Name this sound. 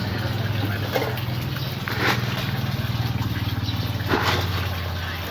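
rooster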